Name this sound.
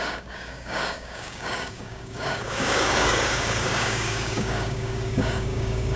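breathing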